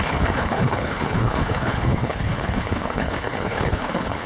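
Steady rain falling on a lake and on the surrounding rocks and trees: a dense, even hiss with no break.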